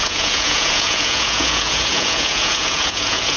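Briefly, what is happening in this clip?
Meat frying in hot fat, a steady sizzle throughout, with a few faint taps.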